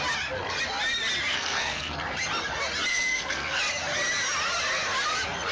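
A crowd of domestic pigs squealing loudly and without a break, many overlapping high-pitched squeals: pigs clamouring to be fed at the trough.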